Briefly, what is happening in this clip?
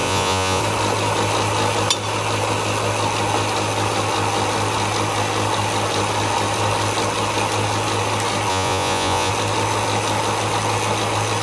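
Electric countertop blender motor running, blending avocado with ice and milk into avocado juice.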